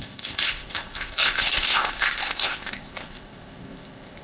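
Foil wrapper of an Upper Deck hockey card pack crinkling as it is torn and pulled open by hand. It is loudest about halfway through and dies down after about three seconds.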